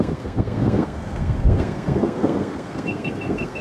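Wind buffeting the microphone on an open ship deck at sea, coming in uneven gusts. Near the end a quick run of about six short, high beeps.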